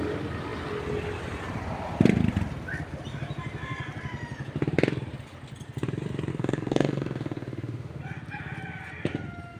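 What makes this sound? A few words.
rooster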